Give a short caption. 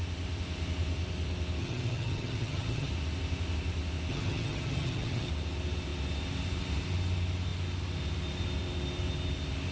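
Steady cabin drone of a light twin-engine airplane's piston engines and propellers on final approach, with a faint high whine alongside. One engine's throttle cable is broken.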